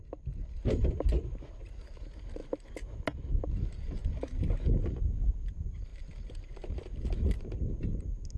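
Handling noise on an action camera: a low, uneven rumble with scattered knocks and clicks as the housing is rubbed and bumped, over a faint steady high whine.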